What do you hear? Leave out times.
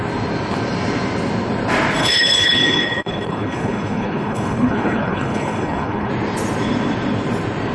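Steady rumbling background noise of a gym, with faint scattered clicks.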